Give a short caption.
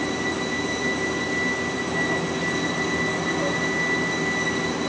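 Steady running noise of CNC machine-shop machinery: a constant hum with a high, unwavering whine.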